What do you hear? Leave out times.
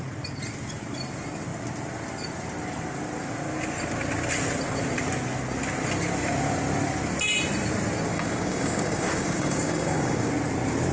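Street traffic running steadily: motorcycle and car engines passing.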